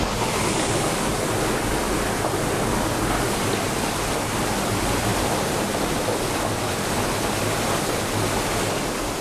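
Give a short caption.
Water rushing steadily through an opened lake weir gate into its outflow structure, draining the lake down.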